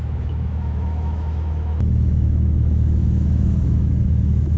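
Steady low rumble of street traffic, stepping up louder about two seconds in.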